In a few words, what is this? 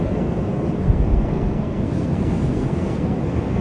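ocean waves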